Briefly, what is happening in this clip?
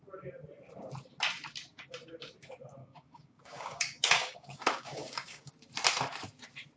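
Cardboard hobby box of trading cards being opened and its foil-wrapped packs handled and torn: a steady run of short crinkling, rustling bursts.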